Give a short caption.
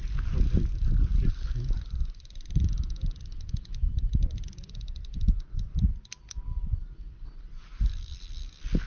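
Carp rod and big-pit reel being handled: irregular clicking from the reel under heavy rumble and rustle against a body-worn camera's microphone.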